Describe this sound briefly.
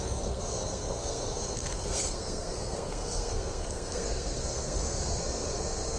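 Steady high-pitched insect chorus over a continuous low rumble, with a few faint clicks.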